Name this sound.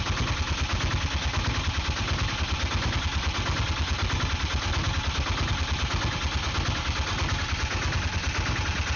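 auto rickshaw engine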